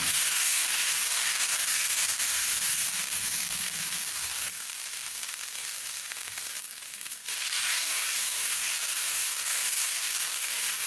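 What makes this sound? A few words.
sizzling griddle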